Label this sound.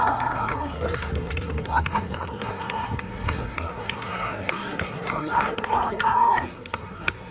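shouting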